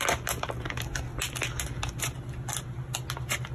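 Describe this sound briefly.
Scissors snipping through a disposable fly trap's plastic bag and packaging, with the bag crinkling and many scattered clicks and rustles.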